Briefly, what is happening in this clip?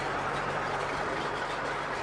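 Tractor engine and CLAAS 46 round baler running together in a steady mechanical din as the baler works.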